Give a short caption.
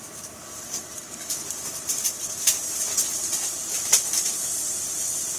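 Milk sizzling in a hot frying pan.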